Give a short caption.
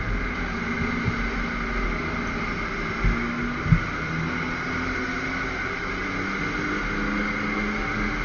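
Go-kart running at speed, heard from on board: a steady high whine over a low drone that rises and falls as the kart speeds up and slows for the corners.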